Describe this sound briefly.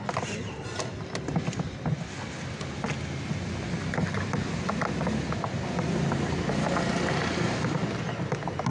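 Workshop handling noise during car dashboard work: irregular sharp clicks and knocks of tools and parts over a low steady background.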